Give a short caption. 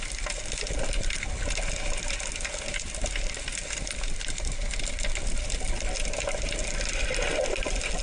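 Water moving around a camera at the surface.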